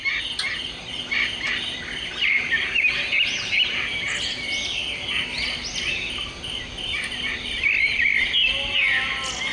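Several birds chirping and calling at once, a busy overlapping run of short high notes, over faint steady outdoor background noise.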